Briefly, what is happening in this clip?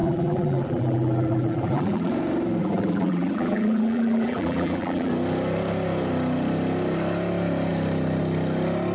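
Lifted Chevy pickup mud truck on tractor-tread tires wading through a muddy river, its engine revving up and down several times, with water and mud splashing and churning around the tires.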